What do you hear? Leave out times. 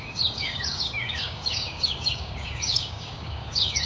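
Birds chirping without a break: many short, quick downward-sliding chirps that overlap, over a faint low steady hum.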